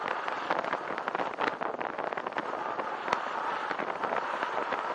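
A tandem bicycle rolling along a rough, gritty path: dense, irregular crackling and clicking from the tyres and the moving bike.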